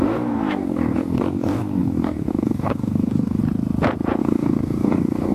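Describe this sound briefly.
Trail motorcycle engine heard from the bike itself.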